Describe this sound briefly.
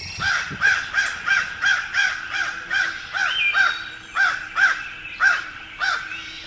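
Crows cawing outdoors.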